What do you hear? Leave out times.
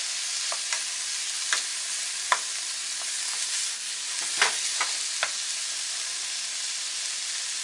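Sliced pork and onion sizzling in oil in a frying pan, a steady frying hiss.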